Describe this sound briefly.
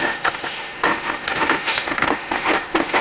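A dog chewing and biting a wooden skateboard deck, teeth crunching and splintering the wood in irregular sharp cracks and clicks.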